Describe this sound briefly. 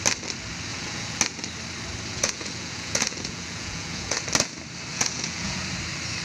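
Aerial fireworks shells bursting in the sky: many sharp bangs at uneven intervals over a steady background din.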